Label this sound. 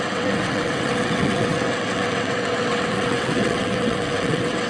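combine harvester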